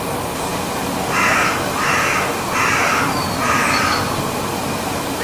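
A crow cawing four times in a row, harsh calls about three-quarters of a second apart, with faint small-bird chirps in the background.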